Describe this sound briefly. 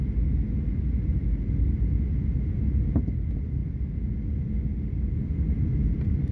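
Steady airliner cabin noise during the descent to land.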